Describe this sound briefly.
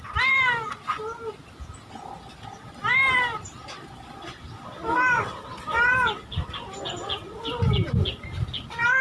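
Kittens meowing over and over.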